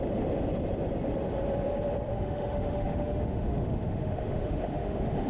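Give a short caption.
Electric ride-on kart's motors and gearing whining as it drives along a paved path, over a steady rumble of the tyres.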